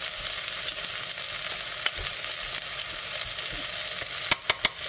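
Chopped onion and garlic sizzling steadily in olive oil in a stainless steel pot. A few sharp clicks near the end come from a metal spoon knocking against the pot.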